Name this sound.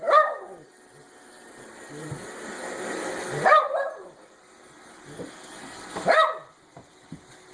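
dog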